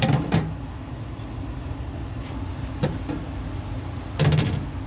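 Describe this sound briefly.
Kitchen work: a steady low hum under scattered knocks and clatter of cookware and utensils.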